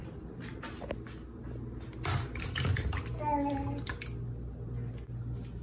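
Kitchen handling of a can of tomatoes and a plastic bowl: a few sharp clicks and knocks, the loudest about two seconds in, as the canned tomatoes are opened and tipped into the bowl.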